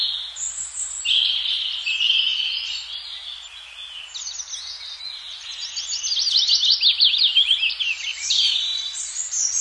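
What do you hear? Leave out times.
Calligraphy pen nib scratching across paper in a run of short writing strokes.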